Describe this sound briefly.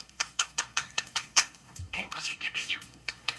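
Budgerigar chattering: a fast, irregular run of short clicks and chirps.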